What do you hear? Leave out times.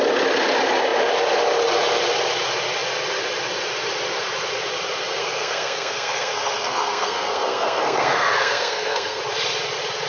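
Motor vehicles passing by, the noise swelling and fading.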